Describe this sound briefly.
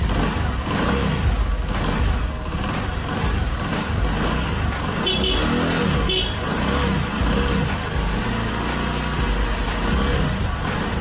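Motorcycle engine idling steadily.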